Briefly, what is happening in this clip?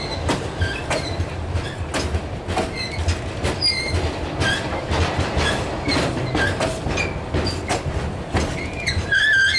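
Freight train of covered hopper cars rolling past close by: a steady rumble of steel wheels on rail, with repeated sharp clacks as the wheels cross rail joints.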